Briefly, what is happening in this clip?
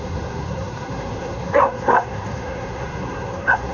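A dog barking in short pairs.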